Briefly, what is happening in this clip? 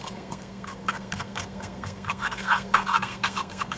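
A small brush scraping and stirring Durham's Rock Hard Water Putty powder and water in a small ceramic mixing dish. It starts as a few light clicks.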